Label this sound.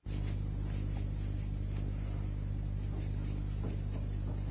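electrical hum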